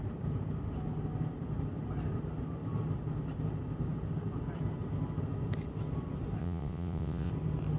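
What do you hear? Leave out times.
Cabin noise of an ATR 72-500 turboprop descending to land: the steady drone of its propellers and engines, with a deep low hum.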